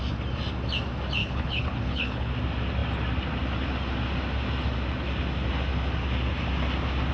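Twin MerCruiser 5.0L V8 inboard engines of a cabin cruiser running at speed, heard from shore as a steady low drone mixed with wind and water wash. A bird gives several short falling chirps in the first two seconds.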